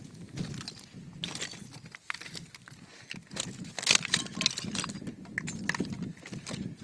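Footsteps on a scree field of loose, flat rock slabs: the plates clink and clatter underfoot in an irregular run of knocks, busier and louder in the second half.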